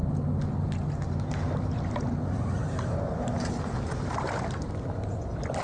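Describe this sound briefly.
Water splashing and sloshing at the shallow river edge as a hooked pink salmon (humpy) is played in close to shore.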